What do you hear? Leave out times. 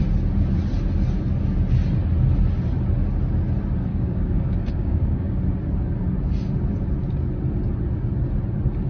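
Steady low rumble of a car driving on a wet road, tyre and engine noise heard from inside the cabin.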